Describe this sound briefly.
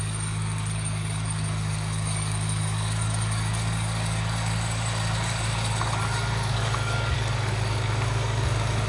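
Farmall Cub tractor's small four-cylinder flathead engine running steadily at a low, even speed.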